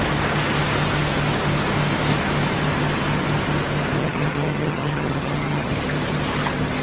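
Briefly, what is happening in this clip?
An engine running steadily with a low hum, under a steady wash of water and wind noise.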